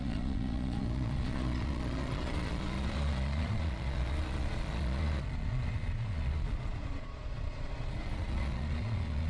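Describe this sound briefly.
Can-Am Maverick X3 side-by-side's turbocharged three-cylinder engine driving off-road, heard from the cockpit, its pitch climbing and dropping again several times as the throttle is opened and eased off.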